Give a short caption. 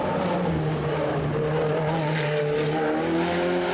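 Ferrari 488 Challenge Evo race car's twin-turbo V8 at racing speed, revs repeatedly climbing and dropping through gear changes and braking for chicanes.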